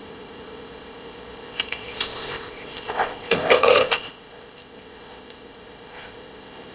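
Metal test clips and leads on a distributor test bench being handled and clipped onto a condenser. Two sharp clicks about one and a half seconds in, then a couple of seconds of metallic clinking and rattling, and one more click near the end.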